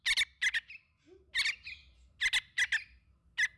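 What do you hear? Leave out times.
Young trukan (bulbul) nestlings calling for the parent bird.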